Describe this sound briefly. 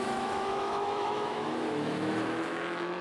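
Several saloon race car engines running together through a tight chicane, their pitch falling and rising as the cars brake, change down and accelerate away.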